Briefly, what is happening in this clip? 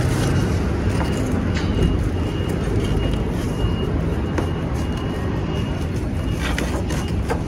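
Straps and a cardboard box being handled as the box is fastened tight to a bicycle's rear rack: scattered clicks and rustles over a steady low outdoor rumble.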